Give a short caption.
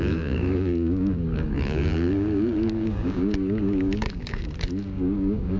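Motocross dirt bike engine revving up and down again and again as the throttle is opened and closed, with a few sharp knocks along the way.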